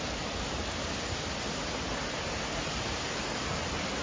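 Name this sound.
stream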